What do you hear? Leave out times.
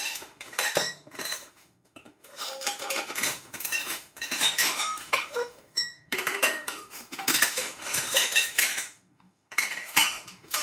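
Aluminum chair-frame tubing being cut apart with long-handled bolt cutters: a run of irregular metallic clanks and clinks as the tubes are snipped and the cut pieces drop and clatter onto the concrete floor, with a few short pauses.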